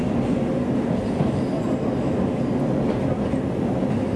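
Steady running noise of a JR East Joban Line electric train heard from inside the passenger car: a continuous low rumble of wheels on rail and running gear while the train is in motion.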